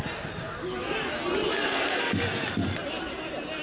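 A football kicked hard, a sharp thud about a fifth of a second in, then a second thud near three seconds in, under men's voices calling out across the pitch.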